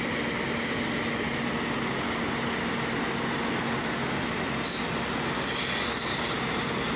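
Steady drone of idling semi trucks parked in a row, with a constant low hum under it. A few short, high-pitched rustles come in about five and six seconds in.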